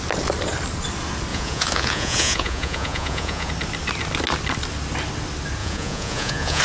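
A few sharp knocks and taps as boiled eggs are lifted out of a wok with a wooden spoon and set into a wicker basket, followed near the end by a brief rustle of the wicker basket being picked up.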